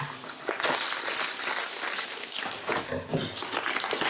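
Plastic packet of dried fish crackers crinkling as it is handled, a continuous run of small crackles.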